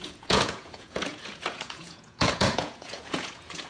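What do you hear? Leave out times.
Partly filled plastic water bottles being flipped and landing on a wooden floor: a run of irregular thunks and knocks, sometimes two or three in quick succession as a bottle bounces or topples.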